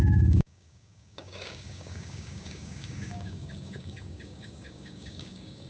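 A small engine running with a steady, even throb, cut off abruptly less than a second in. Then faint background with a quick run of small chirps, about five a second, for a couple of seconds in the middle.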